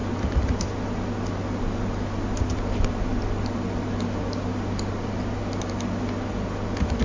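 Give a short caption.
Computer keyboard being typed on in short, irregular runs of key clicks, over a steady low electrical hum.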